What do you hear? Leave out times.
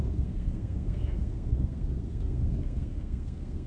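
Thunderstorm.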